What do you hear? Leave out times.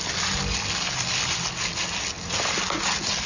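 Gloved hand squishing and kneading raw chicken wings in a sticky flour-and-fish-sauce batter in a stainless steel bowl: wet squelching, with a few sharp clicks.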